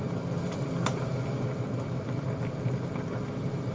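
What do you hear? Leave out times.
Saucepan of stew vegetables boiling steadily, with a few light clinks of a metal ladle against the pot as the foam is skimmed off.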